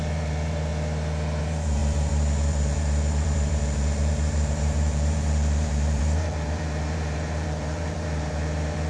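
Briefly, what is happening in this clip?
PowerBoss Armadillo 10X ride-on industrial sweeper's engine running steadily while its hopper is raised and lowered.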